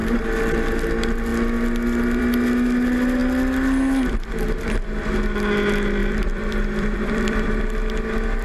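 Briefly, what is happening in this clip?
A 2006 Suzuki GSX-R 600's inline-four engine, heard from the bike's onboard camera, accelerating hard from a race start and revving through the gears. Its note climbs and falls with gear changes and braking.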